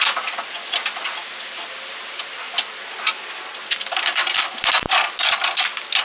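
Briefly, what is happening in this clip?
Metal tools and parts being handled: many scattered light metallic clinks, taps and knocks.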